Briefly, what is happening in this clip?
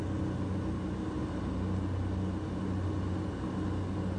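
Light plane's piston engine and propeller running steadily, heard from inside the cabin as a loud, even low hum.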